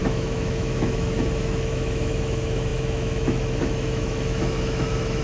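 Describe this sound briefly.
Intercity V set double-deck electric train standing at the platform.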